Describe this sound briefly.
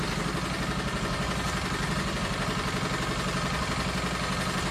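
Outrigger fishing boat's engine running steadily at an even, unchanging speed.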